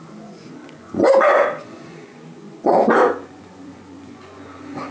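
Small curly-coated dogs barking at something outside the window: two short bursts of two or three quick barks each, about a second and a half apart.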